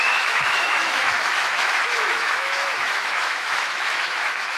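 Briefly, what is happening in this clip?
Audience applauding steadily.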